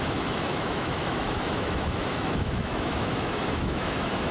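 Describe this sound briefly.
Steady, continuous rushing roar of Dunhinda Falls, a large waterfall plunging into a forested gorge.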